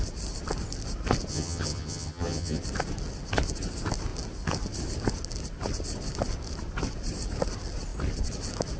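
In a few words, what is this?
footsteps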